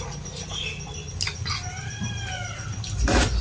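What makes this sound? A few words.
animal call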